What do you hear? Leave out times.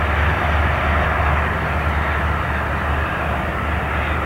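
Cessna 172's piston engine and propeller during a touch-and-go.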